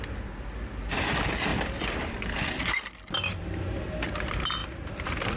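Empty glass bottles clinking and knocking against each other as they are handled in plastic shopping bags, with the bags rustling. A single sharp glass knock stands out about two and a half seconds in.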